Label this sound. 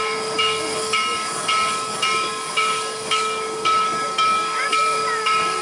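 locomotive bell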